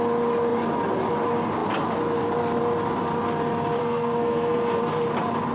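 Hitachi Zaxis 210F amphibious excavator's diesel engine running steadily, with a held whine over the engine noise that drops out briefly now and then.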